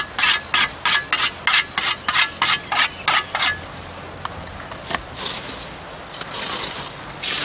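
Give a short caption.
A scythe swishing through long grass in about seven slow strokes.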